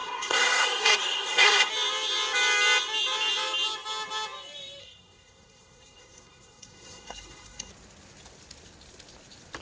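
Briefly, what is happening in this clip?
The last handbell chord rings out and fades.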